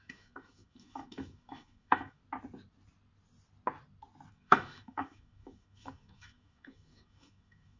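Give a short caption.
Hands kneading a ball of yeast bun dough on a wooden board: irregular knocks and thumps of dough and hands against the board, a few of them louder.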